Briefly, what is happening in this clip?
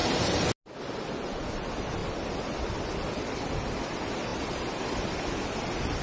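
Water rushing and splashing over rocks in a small waterfall and shallow rapids: a steady noise of white water.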